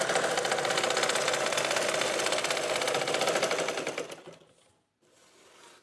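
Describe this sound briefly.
Domestic sewing machine stitching a seam.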